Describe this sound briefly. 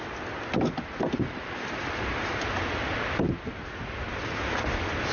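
About ten sharp, irregular knocks and clicks.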